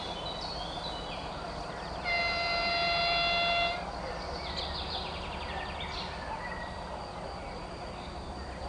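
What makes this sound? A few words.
diesel locomotive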